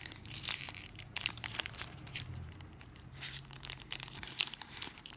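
A foil booster-pack wrapper of Pokémon trading cards being torn open by hand, crinkling and crackling irregularly, with the loudest burst of tearing about half a second in.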